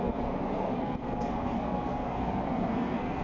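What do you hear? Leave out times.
Inside a moving MARTA rail car.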